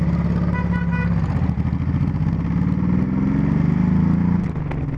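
Motorcycle engine running under way, steady at first, then rising in pitch as it speeds up and dropping back shortly before the end. A short run of beeps sounds about a second in.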